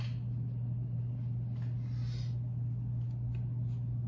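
A steady low hum runs under a faint scratchy swish of a bristle paintbrush dabbing on canvas about two seconds in, with a few small ticks near the end.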